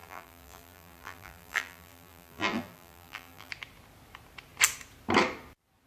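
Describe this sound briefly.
Hand assembly of a 3D-printed plastic phone mount: a screwdriver and plastic parts clicking and knocking at scattered moments.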